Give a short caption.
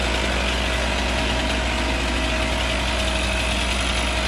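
A steady engine drone with a deep hum.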